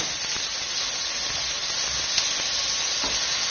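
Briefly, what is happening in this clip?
Chicken and vegetables sizzling steadily as they sauté in a frying pan, stirred and turned with a utensil.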